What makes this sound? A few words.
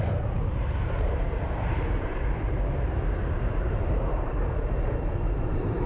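jet engine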